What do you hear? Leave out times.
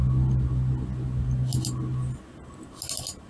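Computer mouse clicking: a single click.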